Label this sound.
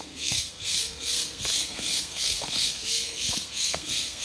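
insect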